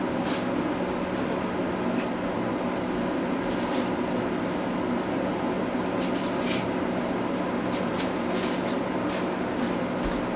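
Steady room tone in a quiet house: a constant low hum under an even hiss, with a few faint scattered ticks, more of them after the middle.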